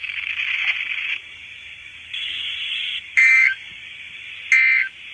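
Emergency Alert System data bursts received over a scanner radio: three short, loud screeching two-tone bursts about 1.3 seconds apart, the end-of-message signal of the weekly test. Before them the radio voice trails off and a brief patch of radio hiss sounds.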